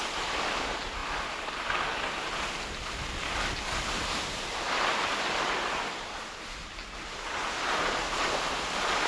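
Wind rushing over the camera microphone with the hiss and scrape of skis carving across firm snow, swelling and fading every few seconds as the skier turns.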